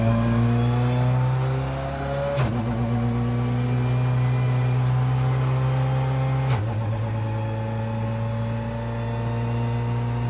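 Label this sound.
rally car engine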